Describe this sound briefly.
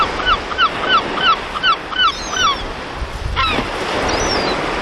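Sea surf and wind noise.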